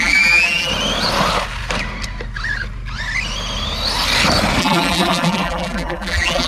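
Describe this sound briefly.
Electric RC trophy truck's motor and drivetrain whining, the pitch rising and falling several times as it is throttled up, with short crunches and clicks of dirt and gravel in between.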